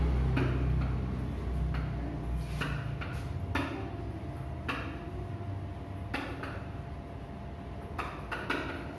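Felt-tip marker writing on a whiteboard: a series of short, irregular scratchy strokes and taps as letters are drawn, over a low steady hum.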